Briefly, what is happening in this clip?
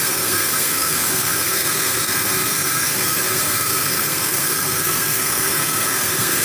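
Water from a sink tap running steadily into a plastic wash basin, filling it.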